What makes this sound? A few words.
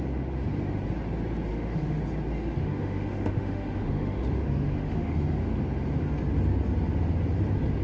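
car interior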